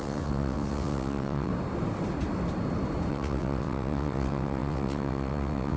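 Steady low cabin rumble inside a Boeing 787 Dreamliner, the engine and air noise heard at a passenger seat, with a few faint clicks.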